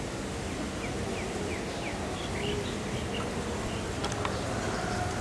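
Open-air background noise with a run of short, high, quickly falling chirps in the first half, typical of small birds calling.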